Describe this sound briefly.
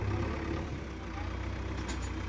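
Heavy diesel engines running as a JCB 3DX backhoe loader works its arm to bring the bucket against a mud-stuck, loaded tipper lorry.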